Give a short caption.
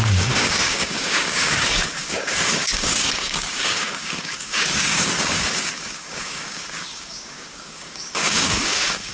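Irregular rustling, brushing and scraping of a jacket sleeve and hands handling a spinning rod close to a body-worn camera's microphone, with a few sharper clicks and knocks.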